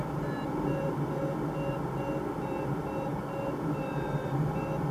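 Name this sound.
variometer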